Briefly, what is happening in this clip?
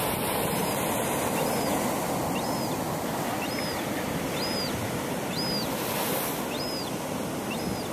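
Ocean surf breaking and washing against the rocks, a steady rush.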